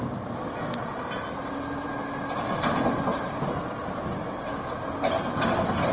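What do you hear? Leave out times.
2011 Peterbilt 320 side-loading garbage truck with a Wayne Curbtender body, its diesel engine revving and dropping as it pulls from cart to cart. Air brakes hiss and the brakes squeal at each stop, with sharp knocks in between, in two similar rounds.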